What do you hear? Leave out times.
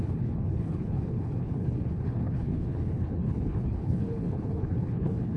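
Cabin noise of an Airbus A321-200 landing.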